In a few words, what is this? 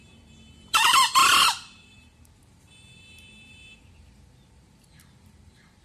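junglefowl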